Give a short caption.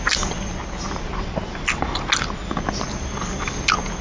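Close-miked eating: a person biting and chewing, with a handful of sharp, crisp crunches, two of them in quick pairs, over quiet chewing.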